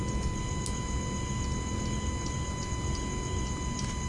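Steady electrical hum of the recording setup, with a thin constant high whine over a low rumble. A few faint ticks are scattered through it.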